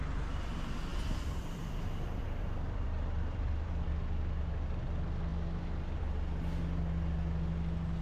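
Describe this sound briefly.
Busy main-road traffic: a steady low rumble of car and bus engines.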